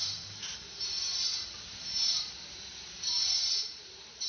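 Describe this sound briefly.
Foam-in-place packing gun hissing in short bursts, about ten of them in quick succession, as it shoots expanding polyurethane foam.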